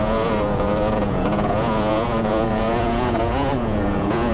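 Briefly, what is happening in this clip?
Kawasaki KX250's 249 cc single-cylinder two-stroke engine under riding load, revved up and backed off over and over, its pitch climbing and dropping again and again.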